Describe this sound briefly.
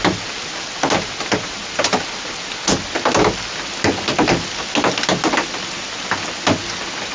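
Rain dripping onto a nearby hard surface.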